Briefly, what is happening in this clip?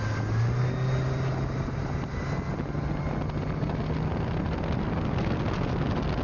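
Suzuki DF140 four-stroke outboard running hard under way.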